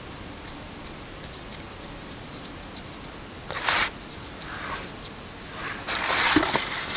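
Rustling and scraping as a hand works through finely ground feed meal in a cardboard box: two short bursts about midway and a longer, louder one near the end, with scattered light clicks.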